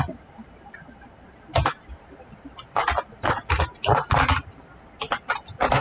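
Typing on a computer keyboard: irregular runs of sharp keystrokes with short pauses between them.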